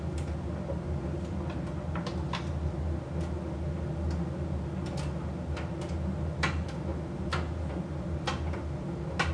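AEG AbsoluteCare heat pump tumble dryer running in its drying phase: a steady low hum from the motor and heat pump, with light, irregular clicks as the load tumbles in the drum, roughly one a second.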